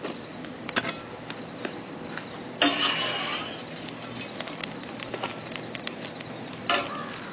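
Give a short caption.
Metal spatula scraping and clinking against a cast-iron skillet and a grill grate as scrambled eggs and sausages are lifted onto a plate.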